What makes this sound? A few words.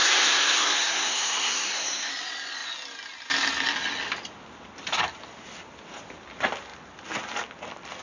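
angle grinder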